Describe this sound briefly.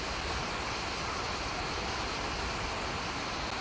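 Waterfall in flood after a heavy storm: a loud, steady rush of swollen, muddy water pouring down into a churning torrent.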